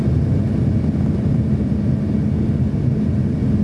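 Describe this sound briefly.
Cabin noise inside an Embraer E145 regional jet on final approach and landing: a steady rumble of engines and rushing air.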